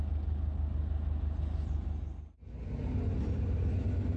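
Diesel-electric multiple unit (DEMU) train at a platform, its engine running with a deep steady rumble. After a short break about two and a half seconds in, it comes back louder with a droning hum over the rumble.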